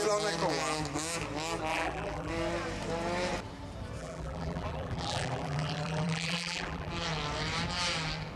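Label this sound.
car engine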